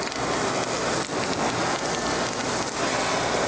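Sliced onions sizzling on a hot flat-top griddle: a steady, dense hiss.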